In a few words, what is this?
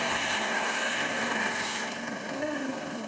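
wood lathe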